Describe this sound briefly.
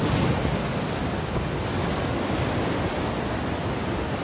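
Fast, turbulent river rushing over rocks: a steady wash of water noise.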